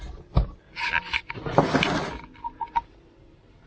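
Handling noise as a carved wooden slice is picked up and turned close to the microphone: a sharp click early on, then rubbing and scraping for about a second and a half, fading out near three seconds in.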